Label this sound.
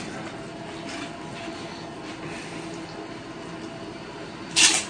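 tongs and chip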